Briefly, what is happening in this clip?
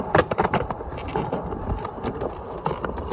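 Skateboard wheels rolling over rough, cracked concrete, a continuous grinding rumble broken by many sharp clacks. A handful of the clacks, scattered through, are clearly louder than the rest.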